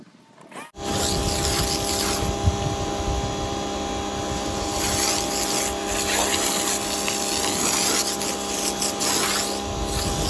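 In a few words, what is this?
pressure washer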